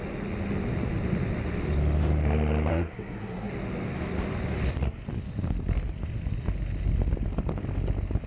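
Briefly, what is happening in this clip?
John Deere tractor engine running as the tractor drives along a farm track, its note growing stronger in spells as it pulls harder, with steady wind rush on the microphone.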